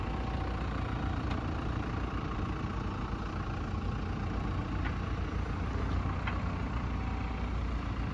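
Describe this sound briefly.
JCB 2CXSM backhoe loader's diesel engine running steadily at idle.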